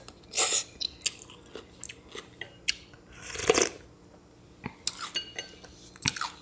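Slurping of soft instant ramen noodles sucked up off chopsticks at the start and again about half a second in, then a slurp of soup broth from a spoon about three and a half seconds in, with chewing and small clicks between.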